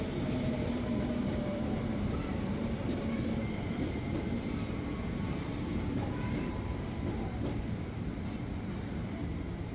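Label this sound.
electric train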